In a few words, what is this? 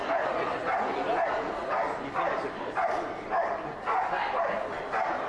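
dog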